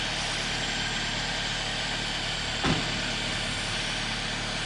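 Steady background noise with one short, sharp knock a little under three seconds in.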